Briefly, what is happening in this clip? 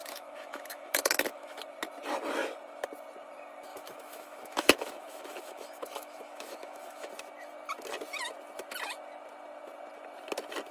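Glass and plastic food storage containers and their snap-lock lids clicking and clacking against each other and the countertop as they are unpacked, with a cardboard box being handled and cut open with scissors. A steady hum runs underneath.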